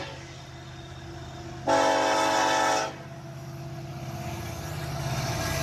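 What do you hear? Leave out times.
BNSF SD70ACe diesel locomotives leading a coal train: a brief horn toot.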